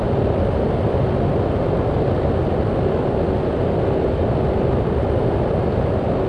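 Steady cockpit drone of a Cessna 208 Grand Caravan's single turboprop engine and airflow in flight, even in level with no change in pitch.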